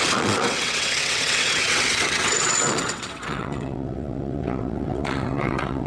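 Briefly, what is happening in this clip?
Handheld jackhammer breaking very hard concrete on a bridge post, hammering rapidly and almost without a break.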